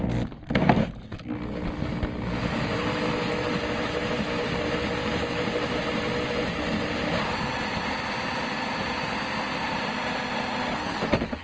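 Power drill turning a 1 1/8 inch hole saw as it cuts a round hole through a thin boat console panel. A few short blips of the trigger come first, then a steady run of about ten seconds with a constant motor whine, ending abruptly shortly before the end.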